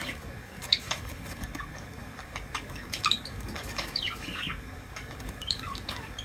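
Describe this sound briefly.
A two-day-old quail chick peeping: short high chirps in irregular clusters, some sliding in pitch.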